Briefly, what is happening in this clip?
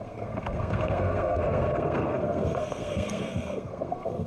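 Scuba regulator breathing underwater.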